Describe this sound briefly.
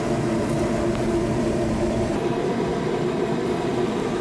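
Recteq RT-1250 pellet grill running as it fires up: a steady hum from its fan.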